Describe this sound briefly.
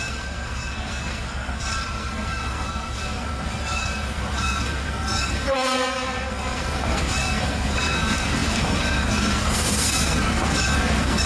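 Monon DS-50 diesel switcher locomotive running as it hauls a caboose train past.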